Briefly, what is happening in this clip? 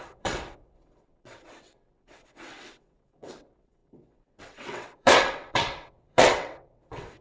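Corrugated stainless steel tubing being forced by hand into a metal stove drum: irregular rattling and scraping of the ribbed metal tube against the drum. Later come sharp metal knocks.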